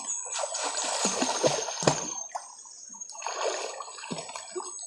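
River water splashing and sloshing around people swimming close by, in uneven bursts: a longer stretch over the first two seconds or so with a sharp slap near its end, then a shorter one about four seconds in. A faint steady high whine runs underneath.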